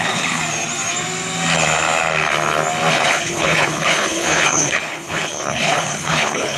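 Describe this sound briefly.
Blade 550X electric RC helicopter spooling up.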